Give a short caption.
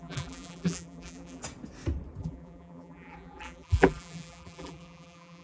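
A domestic cat meowing, among clicks and rustles of cardboard packaging and plastic parts being handled.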